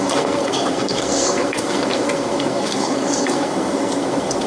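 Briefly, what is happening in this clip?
A person chewing a mouthful of thick Doritos Jacked tortilla chips, quietly, with many small crunches.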